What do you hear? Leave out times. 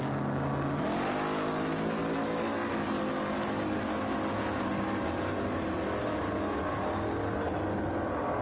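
Two 1960s super stock drag cars, a Plymouth station wagon and another muscle car, with their V8s held at steady revs on the starting line.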